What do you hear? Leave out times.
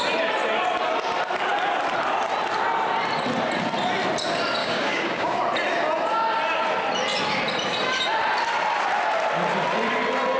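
Basketball game in a gymnasium: continuous chatter and shouts from the crowd in the bleachers, echoing in the hall, with the ball bouncing on the hardwood court.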